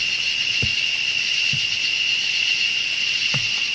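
Steady, high-pitched chorus of night insects such as crickets, running unbroken, with a few faint low thumps.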